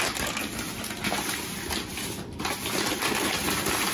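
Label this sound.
plastic packaging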